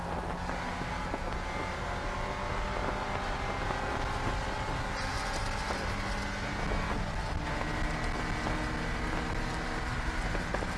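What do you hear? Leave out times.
Porsche 944 Spec race car's four-cylinder engine heard from on board, running hard at racing speed, its pitch rising and falling and breaking several times as the driver shifts gears and brakes for corners.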